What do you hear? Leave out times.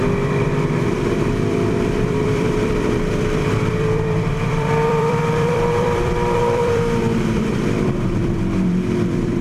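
AC Cobra's Ford V8 engine at race pace, heard from the open cockpit.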